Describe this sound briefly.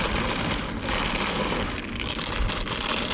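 Clear plastic accessory bags crinkling and rustling as hands handle them and lift out a bagged cable.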